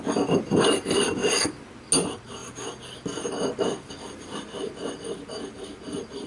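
Steel plate scraping and sliding against a steel block as it is handled, a run of rough rubbing strokes with one sharp metal clink about one and a half seconds in, then quieter rubbing.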